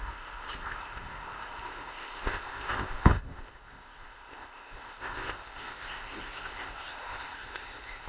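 Wind and choppy lake water lapping against an aluminium fishing boat, with one sharp click about three seconds in.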